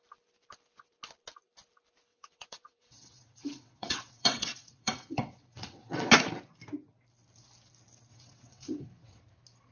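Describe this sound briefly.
A fork clicking and scraping against a plate as instant noodles are tossed with chilli sauce.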